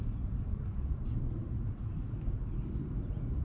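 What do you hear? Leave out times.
Outdoor low rumble of wind on the microphone, with a few sharp clicks.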